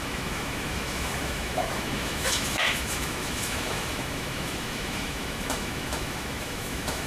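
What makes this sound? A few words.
paintbrush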